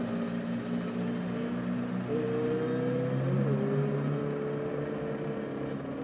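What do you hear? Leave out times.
Ferrari F430's 4.3-litre V8 and several dirt-bike engines running and accelerating away together, revs rising and falling through gear changes.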